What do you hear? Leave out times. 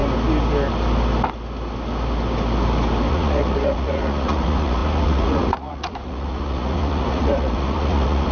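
Steady running hum of an air-conditioning condenser unit's fan motor, with the compressor not running: the fault being repaired.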